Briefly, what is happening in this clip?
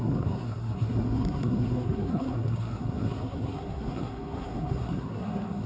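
Low, steady rumble of wind and road noise on a bicycle's handlebar-mounted GoPro riding through city traffic.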